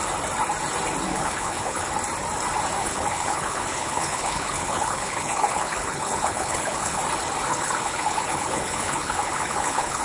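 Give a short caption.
A steady rushing noise, strongest in the midrange, with a fine crackle through it.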